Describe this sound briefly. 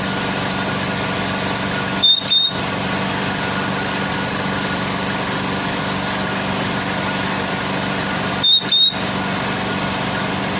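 Steady machine hum with an even drone.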